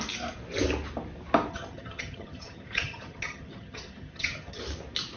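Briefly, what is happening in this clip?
Eating sounds: scattered light clicks and taps of wooden spoons and chopsticks against ceramic bowls and a metal pan.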